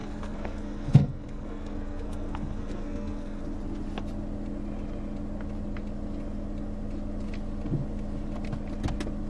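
Car running, heard from inside the cabin: a steady engine hum over road noise. A single sharp thump comes about a second in, and a few light clicks near the end.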